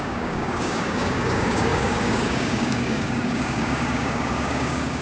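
Diesel tour coach passing close by, its engine running under tyre noise on the asphalt, loudest about two seconds in as it goes past and then pulls away.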